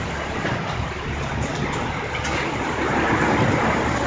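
Heavy tropical downpour with hail, driven by strong wind: a steady, dense roar of rain, with a couple of sharp ticks about halfway through.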